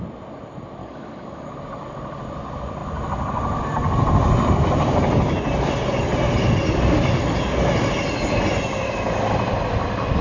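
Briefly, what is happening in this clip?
Cross Country Voyager diesel multiple unit approaching and passing.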